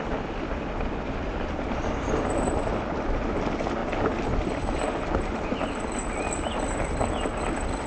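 E-bike rolling along a trail: steady tyre and wind rumble that grows a little louder, with a thin, steady high-pitched whine joining about two seconds in.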